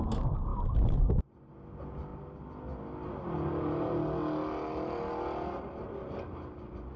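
Dashcam audio of cars on the road. First comes loud road and wind noise with a few sharp knocks, which cuts off abruptly about one and a half seconds in. Then quieter traffic noise follows, with a steady pitched tone that swells up in the middle and fades again.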